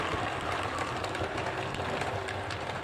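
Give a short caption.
OO gauge Oxford Rail GER N7 tank locomotive running on model track with its coaches: a steady electric motor whir with many small clicks of wheels over rail joints.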